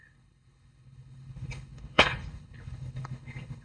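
A thrown knife striking the wooden throwing target block once with a single sharp knock about halfway through, after faint rustling.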